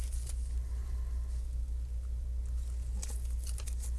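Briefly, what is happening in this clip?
A steady low hum with scattered small clicks and scratches from metal tweezers working at an iPhone 7's battery adhesive tape and frame.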